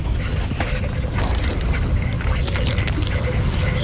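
Water sounds with a steady low wind rumble on the microphone.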